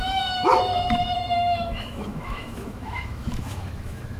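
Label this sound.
rooster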